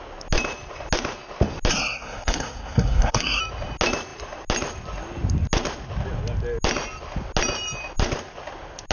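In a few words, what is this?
gunfire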